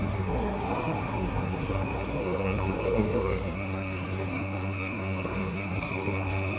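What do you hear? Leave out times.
Inside a JR East E235 series motor car: the train's running rumble, with the traction inverter and motors whining in several tones that slide slowly downward as the train slows on the approach to a station.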